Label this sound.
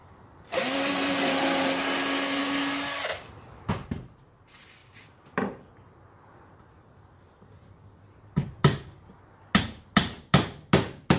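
drill and hammer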